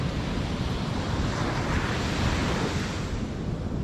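Ocean surf breaking and washing up a sand beach, with wind on the microphone adding a low rumble; the wash swells about two seconds in.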